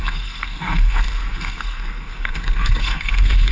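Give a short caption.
Mountain bike ridden fast down a wet, rocky trail, heard from a helmet-mounted camera: steady low wind rumble on the microphone, tyres rolling over mud and gravel, and frequent clicks and rattles from the bike over bumps.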